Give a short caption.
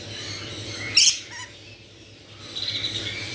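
Rainbow lorikeets squawking.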